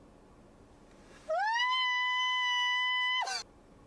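A man's high-pitched falsetto scream, gliding up and then held on one steady note for about two seconds before dropping away.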